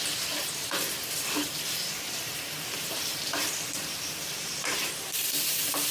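Sliced onions sizzling in hot oil in a metal kadhai while a spatula stirs them, scraping and knocking against the pan every second or so; the onions are being fried toward golden brown, and the sizzle gets louder about five and a half seconds in.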